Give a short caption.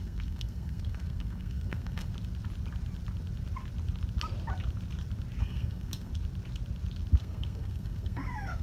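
A 20-day-old Rottweiler puppy making faint high squeaks.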